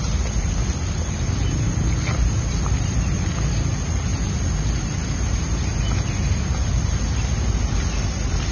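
Outdoor ambience: a low wind rumble on the microphone under a steady, high-pitched insect drone, with a few faint footsteps on the dirt path about one and a half to two and a half seconds in.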